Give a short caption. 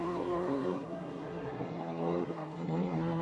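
A rally car's engine at full throttle through a bend, its note rising and falling in steps as it changes gear and fading as the car drives off.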